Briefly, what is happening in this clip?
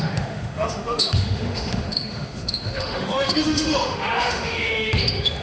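Basketball dribbled on a wooden gym court, a run of thumps, with short high squeaks of sneakers on the floor and voices calling out.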